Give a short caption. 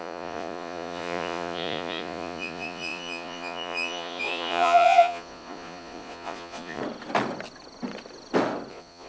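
Outdoor ambience: a steady high insect drone with a few bird chirps.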